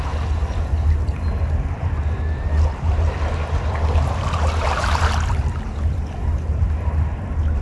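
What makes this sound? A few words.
waves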